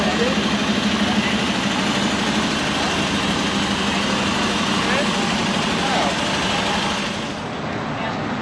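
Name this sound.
bus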